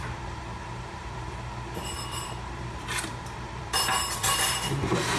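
A steady low hum, then about four seconds in a brief clatter of a plate being handled on the kitchen counter, with a ringing clink of crockery.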